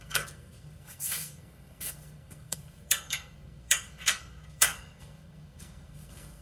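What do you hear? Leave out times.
Irregular sharp metal clicks and clinks of a small wrench and nuts working on the bolts that hold a sprocket to a bicycle's rear wheel hub.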